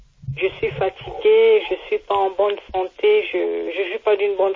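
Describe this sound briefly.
A woman speaking over a telephone line, the voice thin and cut off above the midrange, in several phrases with short pauses between them.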